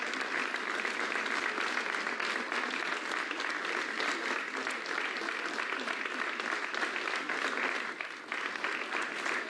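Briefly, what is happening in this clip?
Large audience applauding steadily.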